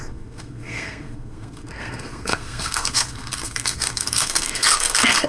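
2020 Topps Stadium Club baseball cards being flipped through by hand, card sliding off card in papery rustles and flicks that get busier about halfway through.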